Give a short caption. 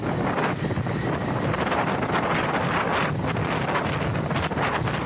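Heavy wind buffeting on the microphone while riding a Royal Enfield Continental GT 650, with the bike's 648 cc parallel-twin engine running steadily beneath it at cruising speed.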